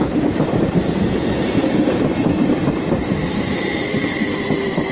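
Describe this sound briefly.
SBB class 514 double-deck electric commuter train rolling through the station, its wheels squealing in steady high tones and clicking over the track joints.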